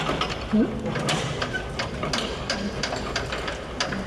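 Irregular metallic clicks and ratcheting from a hand tool working the bomb rack fittings on a jet's wing pylon as a bomb is secured.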